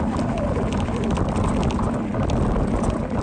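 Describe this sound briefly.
A Specialized Rockhopper Comp mountain bike rolling down a dirt singletrack: continuous wind rush and rattling over the camera microphone, with a hum that rises and falls in pitch as the speed changes.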